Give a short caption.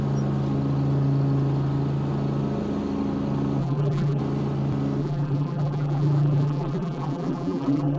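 Honda GXV630 V-twin engine of a zero-turn riding mower running steadily at full throttle with the cutting deck's blades engaged.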